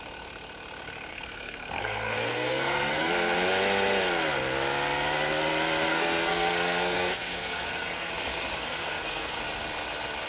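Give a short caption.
Small, very loud engine revving up under throttle as the vehicle pulls away, its pitch climbing, dipping and climbing again.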